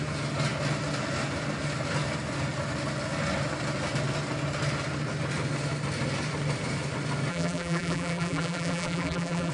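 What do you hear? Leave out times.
Electric meat grinder running steadily, a constant motor hum with the auger turning and pushing the last potato-chip crumbs through the cutting plate.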